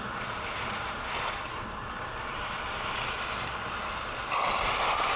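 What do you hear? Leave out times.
Skis scraping over firm snow: a faint steady hiss.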